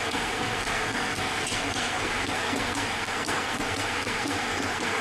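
Light clicking from a screwdriver turning titanium screws into a folding knife, irregular at first, then about two clicks a second.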